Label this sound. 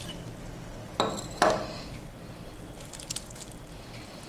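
pouring water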